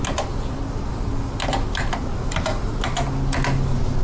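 Keystrokes on a TRS-80 Model I keyboard: about ten separate key clicks, typing a date at the LDOS boot prompt.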